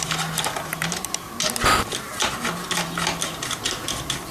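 Irregular metallic clicks and ticks of a hex wrench turning the handlebar clamp bolts on a dirt bike's top triple clamp, with a faint low hum coming and going.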